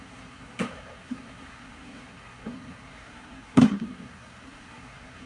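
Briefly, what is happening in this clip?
A steady low electrical hum, with a few sharp knocks on a hard surface.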